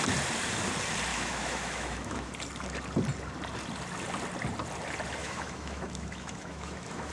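Wind buffeting the microphone over choppy open water, with a faint steady low hum underneath and a short knock about two and a half seconds in.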